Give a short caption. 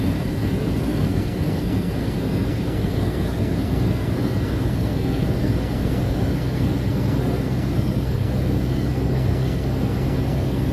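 Road vehicle driving at a steady cruising speed: a continuous low engine hum over tyre and road noise.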